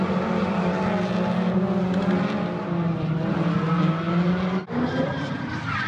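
Drift cars' engines revving up and down under full throttle with tyres squealing as they slide. About four and a half seconds in, the sound cuts off for an instant, then picks up again on another car's engine and tyre squeal.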